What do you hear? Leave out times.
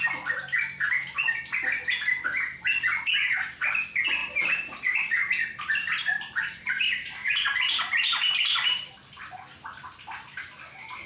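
Yellow-vented bulbul (trucukan) calling.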